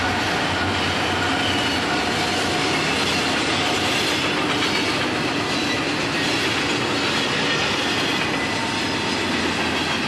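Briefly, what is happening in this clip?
Union Pacific double-stack container train passing at speed.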